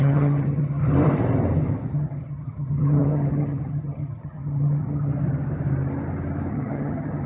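First-generation Chevrolet Corvette's V8 revving hard in three long surges, with short dips between them, while the rear tyres spin in place in a standing burnout.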